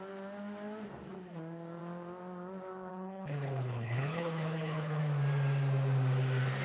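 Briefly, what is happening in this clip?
Renault Clio rally car's four-cylinder engine driven hard, its pitch climbing and dropping again and again with each gear change and lift.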